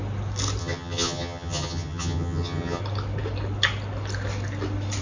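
A person chewing a mouthful of loaded nachos: faint crunches and wet mouth clicks, with a sharper click about three and a half seconds in, over a low steady hum.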